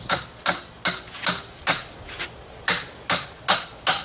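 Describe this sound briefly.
Claw hammer driving nails into a wooden door frame.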